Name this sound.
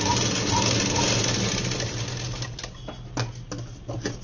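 sewing machine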